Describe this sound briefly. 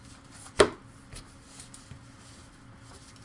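A stack of baseball trading cards being handled and flipped through, with irregular light clicks and taps of card edges and a few sharper knocks.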